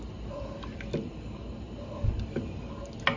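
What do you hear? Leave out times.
Red wine being stirred with a wooden spoon in an enamelled cast-iron Dutch oven to deglaze the pan: the liquid sloshes around the vegetables, with a few light knocks of the spoon against the pot.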